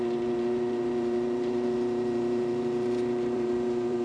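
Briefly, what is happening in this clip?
Drill press motor running with a steady hum as the bit bores dowel holes in a wooden breadboard end.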